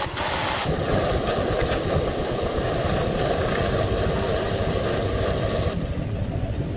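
A Ryobi 4x36 belt sander running with a metal block pressed on the belt. About half a second in, this gives way to a bench grinder spinning a fibre wheel that grinds and deburrs the block. Near the end the block comes off and the grinder motor runs on alone, quieter.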